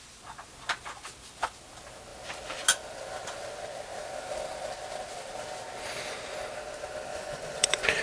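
A few clicks as the smart battery charger is plugged in, then its small cooling fan starts up about two and a half seconds in and keeps running with a faint, steady hum as the charger begins its desulfate pulse-charge stage.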